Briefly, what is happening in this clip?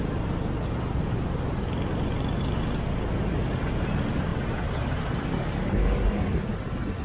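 Steady motor-vehicle running noise, a low rumble.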